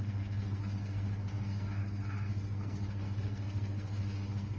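Steady low hum of a motor running, unchanging throughout.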